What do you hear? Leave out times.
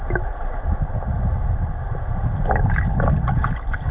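Muffled water sloshing and gurgling picked up by a GoPro held underwater while snorkeling.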